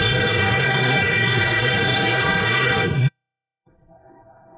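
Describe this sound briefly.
Two train horn blasts.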